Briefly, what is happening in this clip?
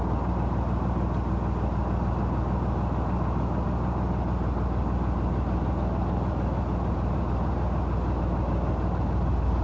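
Narrowboat engine running steadily at cruising speed, a low even drone with a steady hum of tones.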